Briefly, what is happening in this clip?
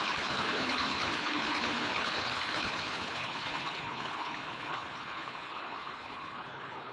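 Model trains running on the layout's track: a steady rattle of small metal wheels clicking over the rails, fading gradually as a train moves off.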